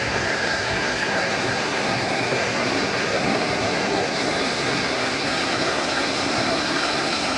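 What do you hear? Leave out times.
F-35 Lightning II's jet engine running on the ground.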